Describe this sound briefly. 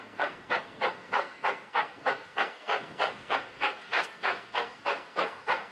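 GWR Hall class 4-6-0 steam locomotive No. 4953 'Pitchford Hall' working steadily under steam.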